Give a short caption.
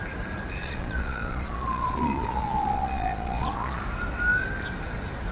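Emergency-vehicle siren wailing: its pitch rises quickly, holds briefly.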